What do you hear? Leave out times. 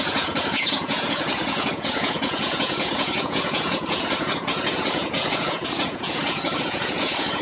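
Compressed-air paint spray gun spraying, a steady hiss broken by many short gaps.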